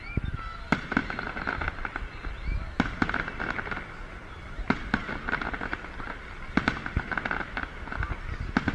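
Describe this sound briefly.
Aerial fireworks shells bursting in a display.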